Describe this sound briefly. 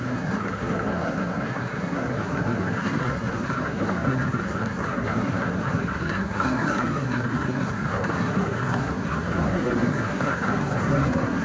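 Steam roller running as it drives off and passes close by: a steady mechanical rumble that grows louder as it approaches, with a few sharp clicks and a faint high hiss-like tone over it.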